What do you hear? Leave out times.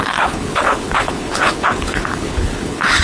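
Brush-pen tip scratching across paper in a series of short strokes as swatches and squiggles are drawn.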